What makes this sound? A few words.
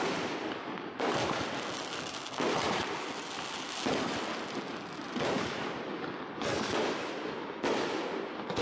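fireworks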